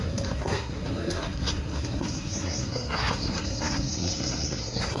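Tennis ball struck back and forth on a clay court: sharp pops off the racquets, loudest a little under a second in and again near the end, with fainter knocks between. Small birds chirp in a quick high twitter through the second half.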